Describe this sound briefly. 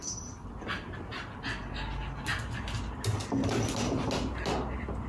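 A fox terrier panting as it jumps about.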